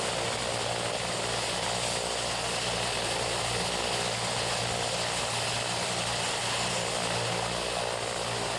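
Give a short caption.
MedFlight medical helicopter running steadily, an unbroken engine and rotor noise with a low hum.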